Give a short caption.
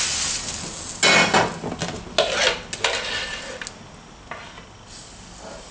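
Butter sizzling loudly in a hot frying pan.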